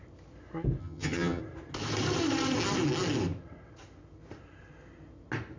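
DeWalt cordless drill driving a screw through a metal mounting flange into the ceiling. The drill runs once for about a second and a half in the middle, with a few clicks and taps of the bit on the screw before and after.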